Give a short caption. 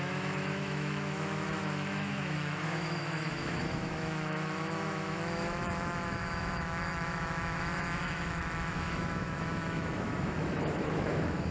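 DJI Flamewheel F450 quadcopter's brushless electric motors and propellers running loudly, heard from on board, a steady hum whose overtones swing up and down in pitch several times as the motor speeds change.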